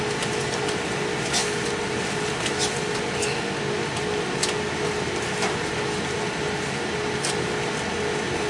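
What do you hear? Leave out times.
Jet airliner cabin noise.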